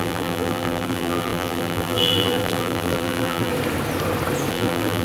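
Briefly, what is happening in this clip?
Steady rushing noise with a faint constant hum from a stove burner heating a large aluminium pot of fish curry gravy.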